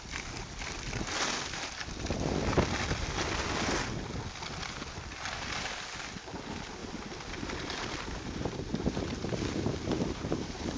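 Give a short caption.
Wind rushing over the microphone of a phone carried by a moving skier, mixed with the hiss of skis sliding on snow.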